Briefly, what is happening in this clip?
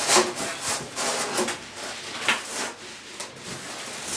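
Closed-cell foam pipe insulation being pushed down over a plastic water pipe and into a plastic duct, rubbing and scraping against them in a series of short, irregular pushes.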